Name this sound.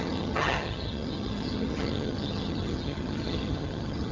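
barn gate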